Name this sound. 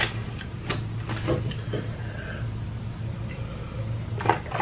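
nose blowing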